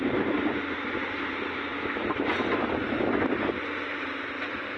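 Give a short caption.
JCB 215 crawler excavator's diesel engine running steadily under load with a constant hydraulic hum. Over it, irregular swells of noise as the bucket scrapes and clatters through rocky soil.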